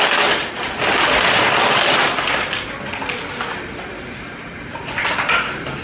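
Parcel wrapping rustling and crinkling as a mailer is torn open and its contents unwrapped, loudest about a half to two seconds in, then softer rustling with a few short crackles.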